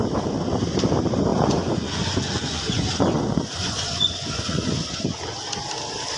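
Riding a motor scooter over a rough road: wind buffeting the microphone over the scooter's engine and road noise, easing off a little about halfway through.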